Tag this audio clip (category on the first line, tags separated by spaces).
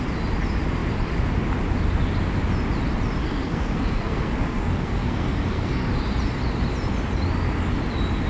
Soundscapes > Nature
nature natural-soundscape artistic-intervention alice-holt-forest soundscape field-recording sound-installation weather-data phenological-recording Dendrophone raspberry-pi modified-soundscape data-to-sound